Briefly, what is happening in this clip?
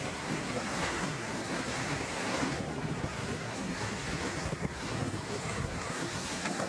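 Caterpillar 352 demolition excavators working: diesel engines running under load while a grapple picks up and moves debris and scrap, with a dense, steady din of engine noise and rattling rubble.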